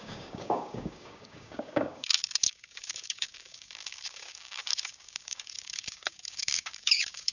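A couple of dull knocks, then from about two seconds in a dense, irregular crackling and crinkling of plastic sheeting being handled and pressed.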